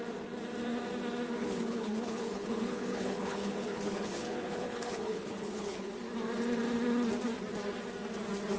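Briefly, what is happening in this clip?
A swarm of bees buzzing: many wings humming at several overlapping, wavering pitches, with a bee passing closer and louder now and then.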